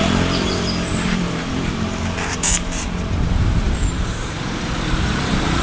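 A motor vehicle engine running steadily close by, with a couple of brief knocks near the middle.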